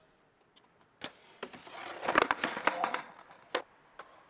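Skateboard clattering: a sharp clack about a second in, then about a second and a half of rolling and rapid board impacts, and one more sharp clack near the end.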